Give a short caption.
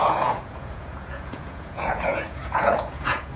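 Two dogs play-fighting, giving short barks and yips in bursts.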